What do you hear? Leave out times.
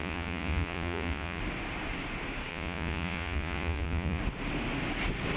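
Strong wind buffeting the microphone in an uneven low rumble, over the steady hiss of a rough, wind-whipped sea.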